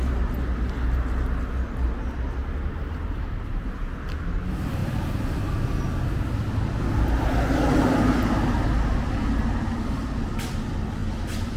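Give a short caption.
Street traffic.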